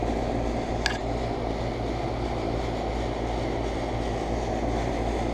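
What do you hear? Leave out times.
2004 Payne teardrop central air conditioner's 3.5-ton condensing unit running steadily: the Copeland reciprocating compressor hums under the whirr of the condenser fan.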